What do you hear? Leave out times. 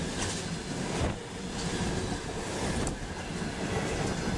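EP1M electric locomotive sounding its horn as it approaches.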